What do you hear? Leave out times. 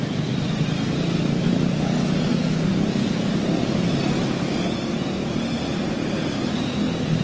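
Steady low engine rumble of motor traffic, with no change over the whole stretch.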